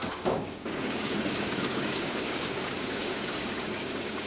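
Rain falling steadily on the film's soundtrack, an even hiss that sets in about a second in.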